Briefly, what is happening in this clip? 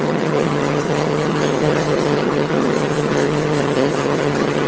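A solvent-wet paintbrush stroked back and forth over coloured-pencil shading on paper: soft, steady rubbing over a faint low hum.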